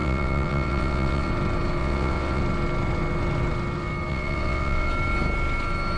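Leonardo AW139 search-and-rescue helicopter in flight, heard from inside the cockpit: a loud, steady rotor and engine rumble with several constant whining tones above it.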